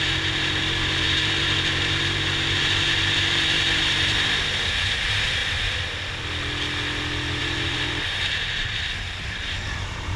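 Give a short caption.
Motorcycle engine running under way, heard from the rider's seat.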